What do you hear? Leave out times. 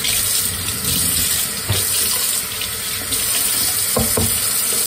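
Kitchen faucet running faintly into a stainless steel sink while a sponge is wetted under the stream.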